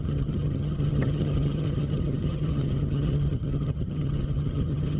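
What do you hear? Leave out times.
Steady rush of wind buffeting the microphone of a camera mounted on a hang glider in flight, a constant low rumble.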